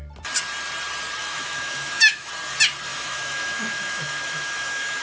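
A hair dryer blows steadily with a thin whine. A small white fluffy dog gives two short, sharp, high yips, about two and three seconds in.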